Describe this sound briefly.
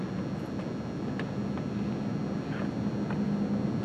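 Room tone: a steady low hum and hiss, with a few faint scattered clicks.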